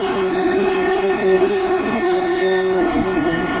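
A steady, unchanging pitched hum with a row of overtones above it, at an even loudness throughout.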